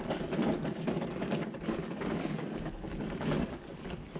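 Bicycle being ridden along a street, rattling and clattering irregularly over the road surface, with wind rumbling on the microphone.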